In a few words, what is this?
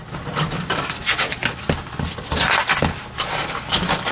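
plastic sprues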